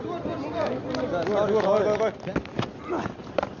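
Mostly a man's voice talking under the match broadcast, then a sharp crack about three and a half seconds in: a cricket bat striking the ball.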